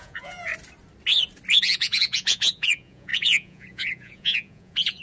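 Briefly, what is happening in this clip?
Red-whiskered bulbul calling.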